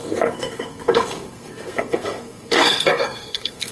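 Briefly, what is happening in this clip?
Small pressed-steel toy-truck parts handled during reassembly: scattered light clicks, clinks and short scrapes of metal on metal, with a couple of sharper knocks.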